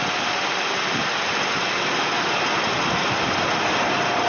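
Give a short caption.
Steady outdoor traffic and engine noise; the pole siren is silent.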